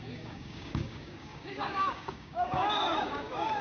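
Sharp smacks of a volleyball being hit during a rally, the loudest about a second in and another a little before three seconds, with players shouting over the second half.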